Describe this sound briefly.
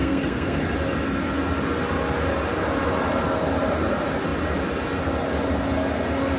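Fog cannon truck running: its big mist-blowing fan and engine make a steady, extremely loud blast of air with humming tones in it.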